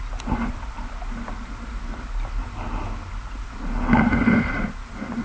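Muffled underwater noise heard through a submerged camera's housing: a steady low rumble of water, with a louder stir about four seconds in.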